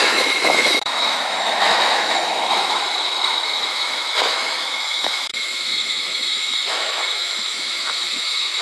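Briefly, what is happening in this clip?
Steam locomotive No 699, built by A & G Price in 1922, standing with steam hissing steadily.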